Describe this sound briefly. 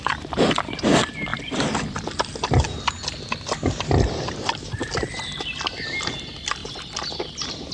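Several wild boar feeding on scattered grain at close range, with pig sounds and many short crunching clicks of chewing and rooting throughout.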